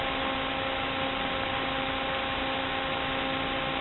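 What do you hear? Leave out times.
Steady electrical hiss with a constant hum of several evenly spaced tones, unchanging throughout. This is noise on the audio channel of an analog FPV video link as recorded by the DVR, with no sound from the quadcopter's motors.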